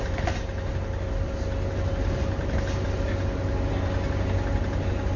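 Volvo B7TL double-decker bus's six-cylinder diesel running steadily on the move, heard from the upper deck: a deep engine rumble with a steady high whine over it.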